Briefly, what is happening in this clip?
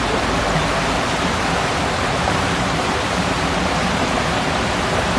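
Small waterfall cascading over rocks into a pool: a steady, even rush of water.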